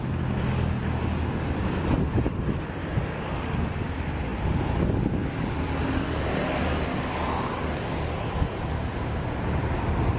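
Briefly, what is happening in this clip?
Bus engines and traffic running.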